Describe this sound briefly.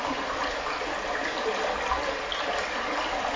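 Shallow river running over a stony bed.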